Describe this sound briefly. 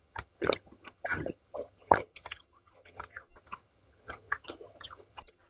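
Close-miked eating: gulps and slurps of cold soba broth drunk straight from a tipped bowl, with crisp crunching and chewing of a pickled radish slice in between.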